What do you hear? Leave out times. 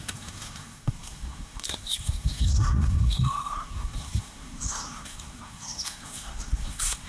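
Birds calling outdoors: scattered short high chirps and a few lower, clucking calls.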